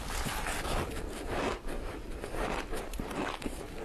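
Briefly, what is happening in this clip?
Crunching and chewing of a block of colourful shaved ice, bitten and chewed with many irregular sharp crunches.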